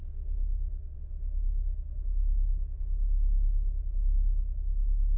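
Kenwood KFC-W112S 30 cm car subwoofer in a bass-reflex enclosure playing a 35 Hz sine test tone, a deep steady drone in the car cabin that swells about two seconds in. At this frequency it sounds completely odd, below where this woofer is comfortable.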